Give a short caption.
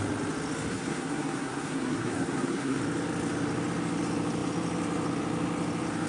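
Massey Ferguson 385 tractor's four-cylinder diesel engine running.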